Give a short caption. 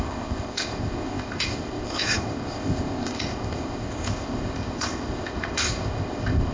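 Metal spoon clinking and scraping against a ceramic plate while eating: about ten sharp, irregular clicks. A steady low background hum runs underneath.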